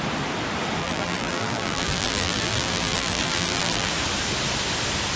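Twin waterfall, water rushing steadily: a dense, even noise that spreads from low to high and keeps the same level throughout.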